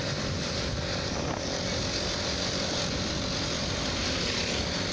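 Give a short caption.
Motorcycle engine running steadily at cruising speed, heard from the rider's seat with heavy wind noise on the microphone.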